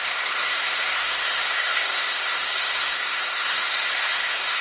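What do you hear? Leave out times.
Cordless drill drilling a 3 mm pilot hole down the centre of a broken exhaust manifold stud stuck in the cylinder head, the bit guided by a machined collar.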